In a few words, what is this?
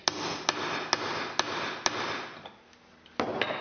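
hammer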